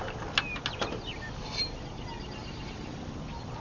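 Steady wind noise on the microphone, with a few faint bird chirps and light clicks in the first couple of seconds.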